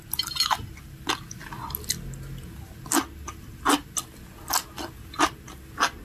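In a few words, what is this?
chewing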